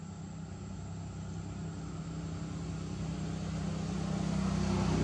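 A passing motor vehicle: a low, steady engine drone that grows gradually louder to a peak at the end.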